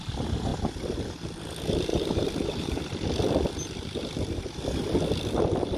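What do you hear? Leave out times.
Diesel engines of two farm tractors, a Kubota and a John Deere, running under load as they till a field, heard from a distance as a steady, rumbling drone. Wind buffets the microphone, so the drone rises and falls.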